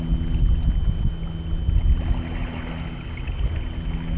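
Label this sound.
trolling motor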